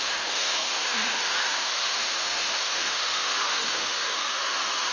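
Jellyfish handheld pet dryer blowing air steadily, an even hiss of rushing air.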